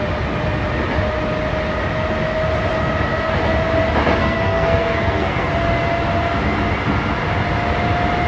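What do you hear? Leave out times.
Sanyo Electric Railway train heard from inside the front car, gaining speed: the electric traction drive whines in a few tones that climb slowly and evenly in pitch over a steady rumble of wheels on rail.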